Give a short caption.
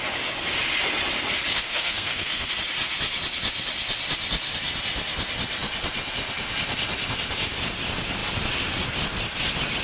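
Sandblaster blasting abrasive grit onto a rusty sheet-steel grille panel to strip the rust: a loud, steady hiss of air and grit.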